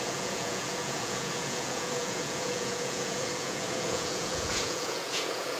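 LG Direct Drive washer filling with water: a steady rushing hiss of water coming in through the inlet valve, with a faint steady hum underneath.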